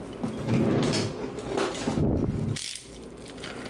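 A small bubble-wrap plastic bag crinkling and rustling in the hands as it is opened, with a few knocks.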